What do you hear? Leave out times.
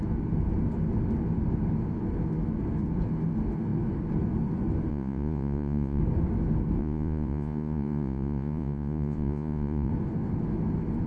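Steady low rumble inside a jet airliner's cabin while it taxis after landing, its jet engines at idle.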